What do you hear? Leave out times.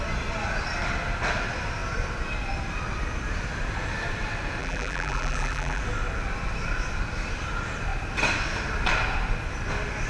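Brushless electric radio-control short-course trucks running laps on an indoor dirt track, a steady high motor whine with tyre noise.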